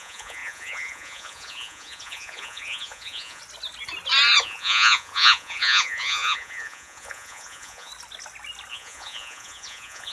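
Bird ambience: scattered small chirps throughout, with a quick run of about five loud honking calls in the middle.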